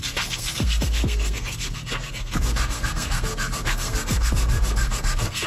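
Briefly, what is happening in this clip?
Hand-sanding a plastic car door handle with 320-grit sandpaper: quick back-and-forth rubbing strokes of paper on plastic, with a few dull bumps as the part is handled.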